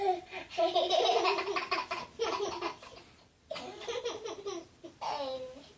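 Young children laughing in high-pitched voices, several spells of giggling with short pauses between.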